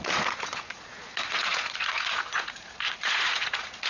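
Aluminium foil crinkling in several irregular bursts as it is handled and frozen food is laid on it.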